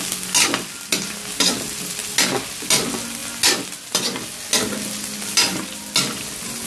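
Metal spatula scraping and clacking against a metal wok about every half second as cubes of pork are stirred, over a steady sizzle of the pork frying in its own rendered fat as it browns.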